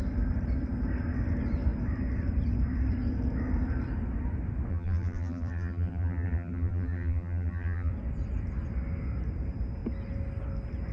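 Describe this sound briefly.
Boeing 777-300ER's GE90 jet engines as a low rumble after the overflight, slowly dying away. Short repeated bird calls sound over it.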